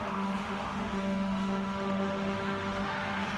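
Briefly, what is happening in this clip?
Racing car engines running on a circuit, several engine notes rising and falling in pitch as the cars accelerate and pass, over a steady low drone.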